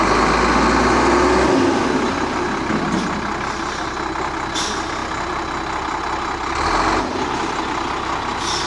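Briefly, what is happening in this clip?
Diesel engine of a Fleetwood American Eagle motorhome running as the coach creeps along a railway flatcar.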